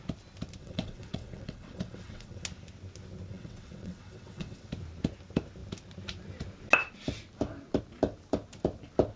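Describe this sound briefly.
Stone pestle pounding almonds in a stone mortar.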